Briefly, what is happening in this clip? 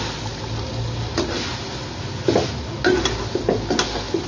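Spaghetti being stirred and tossed in a hot wok with a wooden spatula and a metal fork, over a steady frying sizzle.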